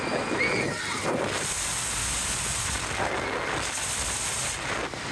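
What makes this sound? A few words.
wind noise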